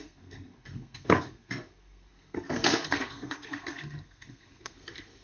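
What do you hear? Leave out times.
A kitten's claws clicking and scratching on a corrugated cardboard scratcher: a run of irregular clicks.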